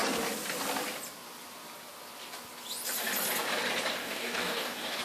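Sliding glass door rolling along its track: a rumbling slide at the start, then a second one about two and a half seconds in, each lasting between one and two seconds.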